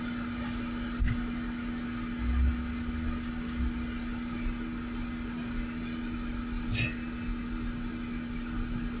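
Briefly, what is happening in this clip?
Hot air rework station blowing steadily, a continuous hum and hiss, with a few light clicks and taps of tools on the circuit board.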